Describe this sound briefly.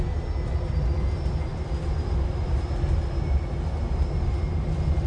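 Cabin noise on the upper deck of a Wrightbus Streetdeck Hydroliner hydrogen fuel-cell electric bus under way: a steady low rumble from the road and body, with faint steady high-pitched whines over it.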